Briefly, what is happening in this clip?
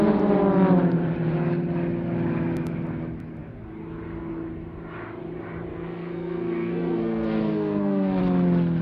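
Extra 300L aerobatic planes' six-cylinder piston engines and propellers droning overhead.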